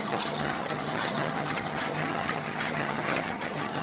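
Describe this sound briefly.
Thread book-sewing machine running.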